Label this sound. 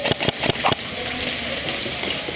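airsoft gun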